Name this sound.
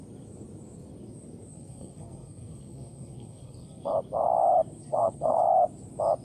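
dove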